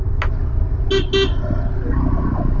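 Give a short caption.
Low, steady rumble of a Yamaha FZS V3 motorcycle being ridden, with wind on the camera microphone.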